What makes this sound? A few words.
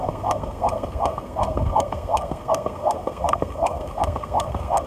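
jump rope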